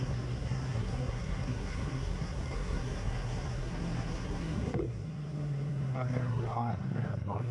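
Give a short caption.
Yamaha YZF-R3 motorcycle's parallel-twin engine running steadily while riding on gravel.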